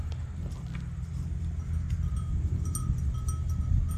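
Outdoor ambience of a grazing flock of sheep: a steady low rumble with scattered faint clicks. From about halfway through, a faint ringing tone comes and goes.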